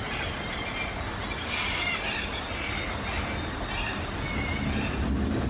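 Steady rain hiss with birds giving several short, harsh calls. A low rumble of thunder swells near the end.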